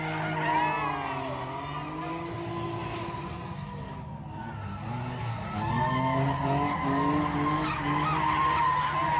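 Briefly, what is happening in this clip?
Car engine revving up and down as the car drifts in donuts, its tyres skidding and squealing.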